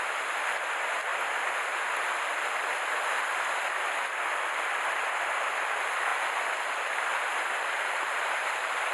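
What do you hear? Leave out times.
Steady rush of a mountain stream running over a rocky riffle, even and unbroken throughout.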